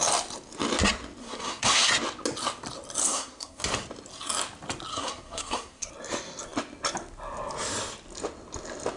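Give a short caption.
Close-up eating sounds: crunchy bites into a fried keropok cracker and chewing, with instant noodles slurped in from chopsticks. Sharp crunches come again and again, with a couple of longer slurping sounds.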